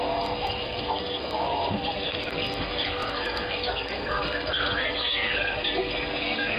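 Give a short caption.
Wild birds calling: scattered short chirps and whistles over a faint steady hum.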